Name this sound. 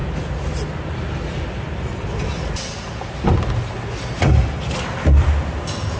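knock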